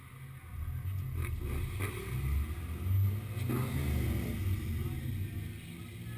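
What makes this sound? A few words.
car engine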